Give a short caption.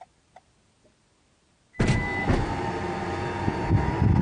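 Toyota's electric window motors lowering the windows on a long press of the key fob's unlock button, the newly coded feature working. A few faint clicks.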